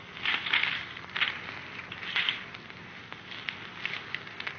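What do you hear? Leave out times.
Crackling hiss of an old archival speech recording.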